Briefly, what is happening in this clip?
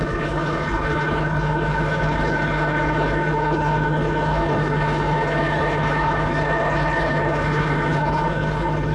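Kubota LX2610 compact tractor's three-cylinder diesel running steadily while the front loader's hydraulics work a root rake grapple, closing it on a rock and lifting. A higher whine over the engine note shifts pitch a few times as the hydraulics are worked.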